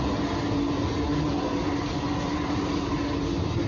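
Steady hum and rumble of running machinery, holding constant with no breaks.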